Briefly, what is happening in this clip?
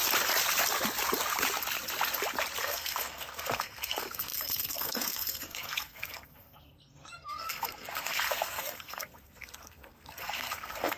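Silver Labrador retriever puppy splashing and wading through shallow water, its paws churning and slapping the water.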